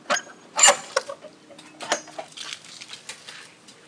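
A wooden gate's metal slide-bolt latch being drawn and the gate pulled open: a quick run of sharp clicks and knocks, the loudest just under a second in, followed by lighter scattered clatters.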